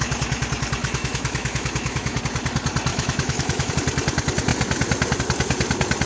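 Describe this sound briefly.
Single-cylinder Peter diesel engine driving an irrigation water pump, running steadily with a fast even train of sharp exhaust beats. It is running with its injector nozzle freshly loosened after being set too tight, which had made it smoke heavily.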